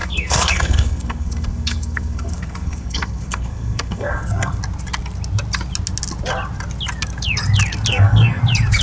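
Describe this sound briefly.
Birds at a feeder: repeated short, falling chirps, and bursts of wing flapping from mourning doves taking off and landing.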